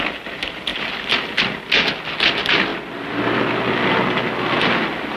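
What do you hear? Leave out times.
Irregular footsteps and knocks echoing in a concrete storm-drain tunnel, uneven and busiest early and late.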